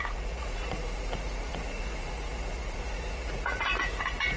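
A quick run of sharp metallic clinks about three and a half to four and a half seconds in, with a single clink at the start: metal knocking against a cast-iron Dutch oven lid as hot charcoal briquets are picked off it.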